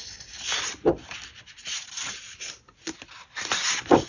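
Sheets of patterned scrapbook paper being handled and turned over, giving several short, soft rustles and slides of paper.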